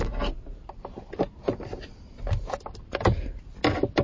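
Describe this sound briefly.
Plastic trim tool prying up a Mercedes W204 C-Class centre console trim panel: many irregular clicks and snaps of plastic, with occasional scraping, as its retaining clips are worked loose.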